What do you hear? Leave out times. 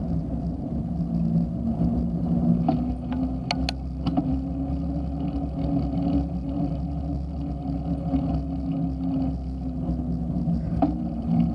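A mountain bike riding on asphalt, heard through a handlebar-mounted camera: a steady hum from the tyres and frame.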